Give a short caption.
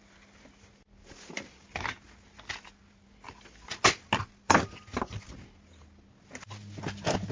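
Irregular clicks and knocks of the corroded washing machine control board and its plastic housing being handled, with a few louder knocks in quick clusters.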